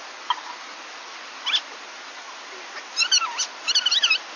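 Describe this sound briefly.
Steady rush of running water.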